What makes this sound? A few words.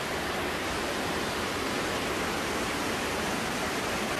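waterfall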